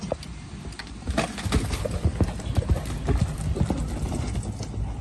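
Horse's hoofbeats on arena sand as it lopes, a quick run of dull thuds and clicks that starts about a second in and thins out near the end.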